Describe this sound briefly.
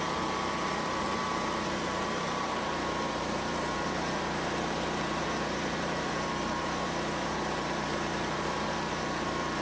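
Predator 670 V-twin engine running on a bench test.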